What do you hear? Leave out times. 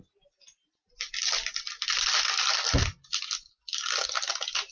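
A pack of hockey trading cards being torn open: loud crackling and ripping of the wrapper.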